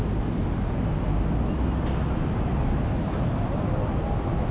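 Busy city street ambience: a steady low rumble of traffic and surroundings, even throughout.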